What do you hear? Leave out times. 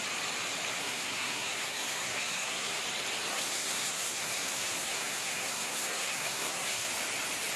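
Water pouring steadily over a low weir, a constant rushing.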